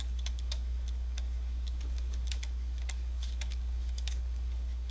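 Stylus tapping on a tablet screen while handwriting, heard as a string of light, irregular clicks over a steady low hum.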